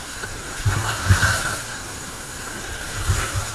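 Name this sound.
kayak paddle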